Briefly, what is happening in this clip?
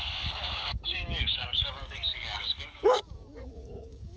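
Handheld VHF FM radio's speaker hissing with open squelch noise.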